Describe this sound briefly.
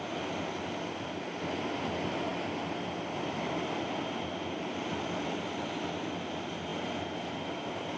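Bluebird K7 hydroplane's Bristol Siddeley Orpheus jet engine running steadily on a static engine run: a loud, even rushing roar with a steady high turbine whine.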